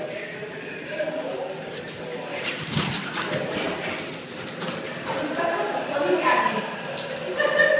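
West Highland white terrier and Havanese puppies playing rough together, with quick clicking and scrabbling of paws around three seconds in and again near the end, and short high vocal yips in the later seconds.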